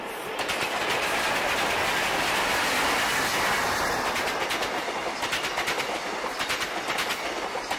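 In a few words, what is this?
train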